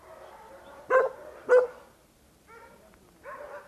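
Dogs barking: two loud barks about half a second apart a little over half a second in, then fainter barking later on.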